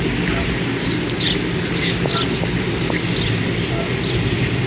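Swallows chirping around their mud nests: many short, high calls scattered through, over a steady low background rumble.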